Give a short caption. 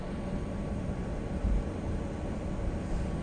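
Steady low rumble of an airliner taxiing, heard inside the cabin, with its jet engines at idle and a faint steady hum.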